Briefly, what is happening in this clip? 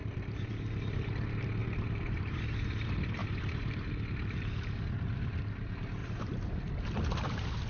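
Small outboard motor on an aluminium tinny running steadily while trolling, a constant hum that holds one pitch throughout.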